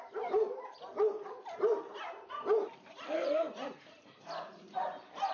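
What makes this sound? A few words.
dog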